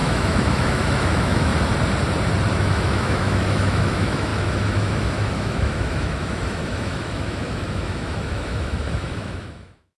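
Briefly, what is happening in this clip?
Ocean surf breaking and washing in: a steady rushing wash that swells and eases.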